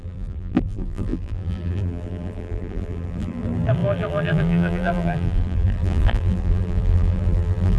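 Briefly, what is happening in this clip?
A four-wheel-drive vehicle driving over desert sand, heard from inside the cab: a loud, steady low rumble of engine and tyres.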